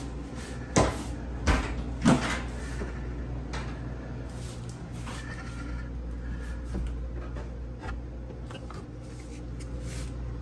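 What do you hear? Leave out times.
Pantry cupboard being opened and searched.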